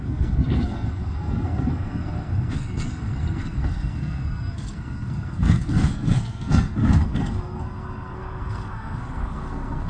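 Tram running past on its track, its wheels giving a quick cluster of sharp knocks over the rail joints about six to seven seconds in, over a steady low rumble.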